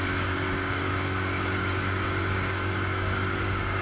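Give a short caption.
Small boat's motor running steadily at cruising speed, a low even hum with no change in pitch, heard from aboard the aluminium jon boat it pushes.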